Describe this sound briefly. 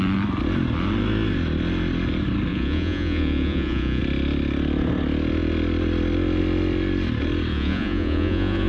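KTM 350 SXF dirt bike's four-stroke single-cylinder engine running continuously under the rider, its pitch rising and falling again and again as the throttle is opened and rolled off.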